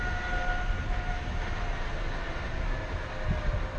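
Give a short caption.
Electric drive motors of the all-electric Peterbilt Model 579 truck whirring while it drives, heard inside the cab over road noise: a whine that slowly rises and falls in pitch with speed.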